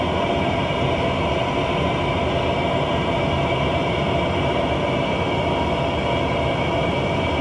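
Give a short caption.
Jet aircraft engine running steadily.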